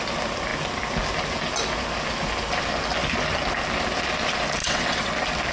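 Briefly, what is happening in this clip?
Spicy red rice-cake sauce simmering and bubbling in a pan.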